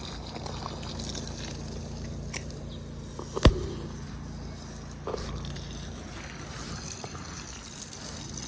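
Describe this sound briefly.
Muffled handling noise from a covered phone microphone: rubbing and three sharp knocks.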